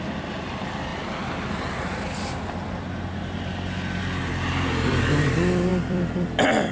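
A motor vehicle running close by, with road noise that grows louder about two thirds of the way in. A voice is heard near the end, and there is a short, sharp noise just before the end.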